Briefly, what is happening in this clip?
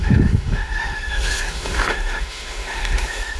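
Mountain-bike brakes squealing in repeated short, steady, high-pitched squeals as the bike is braked on and off down a bumpy dirt trail, with the rumble and a sharp knock of the bike jolting over the ground.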